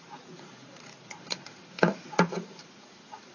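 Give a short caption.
Wooden pencils clicking and knocking against each other while they are bound into a cross with rubber bands.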